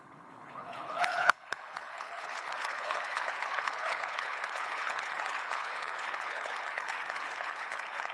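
An audience applauding steadily from about one and a half seconds in, just after a few voices rise and a sharp click.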